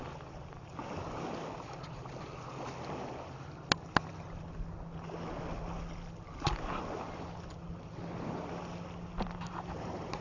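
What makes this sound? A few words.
lake waves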